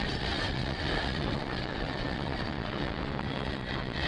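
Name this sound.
freight train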